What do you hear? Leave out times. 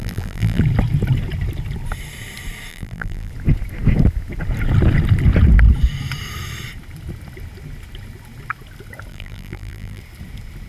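Scuba diver breathing through a regulator underwater.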